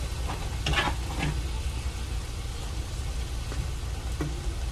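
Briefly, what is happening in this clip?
Gravy sizzling in a skillet as fried pork neck bones are laid back in, a steady hiss with a few taps of a wire skimmer against the pan.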